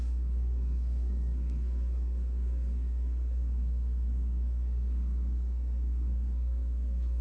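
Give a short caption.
A steady low electrical hum.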